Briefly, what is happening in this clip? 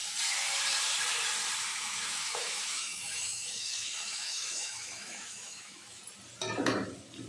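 Batter-coated snake gourd pieces frying in hot oil in a pan.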